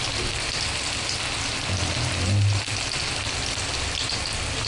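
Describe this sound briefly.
Chili, tomato, garlic and shallot sizzling in hot oil in a wok as they are stir-fried, with a steady crackling hiss. A metal spatula ticks and scrapes against the pan now and then.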